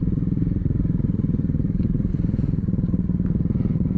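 Dirt bike engine running steadily at low revs, ridden at a slow pace, with a few faint clicks.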